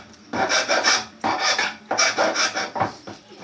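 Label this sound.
hand tool on wood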